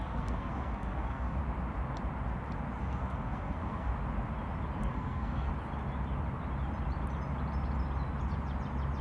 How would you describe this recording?
Although recorded only a few centimetres from the river surface there are almost no audible water sounds. All that can be heard is traffic from the highway on the opposite bank. Actually a canoeist is paddling past but is completely inaudible. The sound is quite clear when listening underwater (next recording).